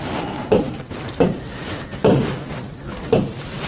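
Stylus tapping onto and stroking across the glass of an interactive touchscreen board while drawing lines: six short sharp taps about a second apart, with a soft scratchy rub between some of them.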